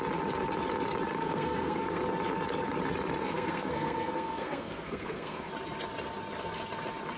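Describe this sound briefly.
Water gushing from a tap into a half-full tank, fed by a Salamander HomeBoost mains booster pump that is running with a steady whine over the splashing.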